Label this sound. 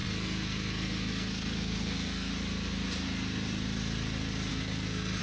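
lawn tractor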